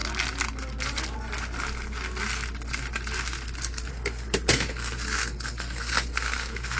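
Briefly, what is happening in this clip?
A stiff plastic courier pouch being crumpled and pulled open by hand: continuous crinkling and crackling.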